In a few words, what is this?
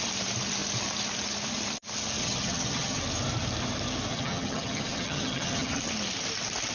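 backhoe loader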